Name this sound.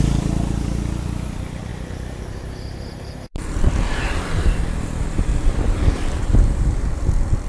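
motorcycle, wind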